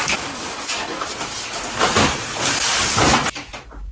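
A large cardboard box carried and set down on the floor, with rustling and scraping and two dull thumps about two and three seconds in; near the end a door handle clicks.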